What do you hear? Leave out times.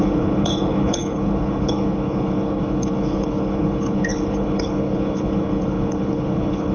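Cutlery and dishes clinking during a meal.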